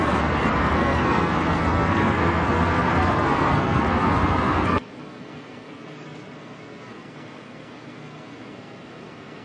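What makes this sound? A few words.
traffic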